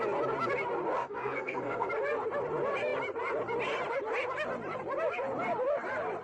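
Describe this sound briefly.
Spotted hyena clan giggling, many short rising-and-falling calls overlapping densely, the excited cackling of hyenas mobbing a lioness.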